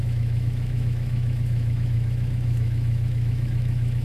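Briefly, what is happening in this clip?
A motor vehicle engine idling steadily, a constant low drone.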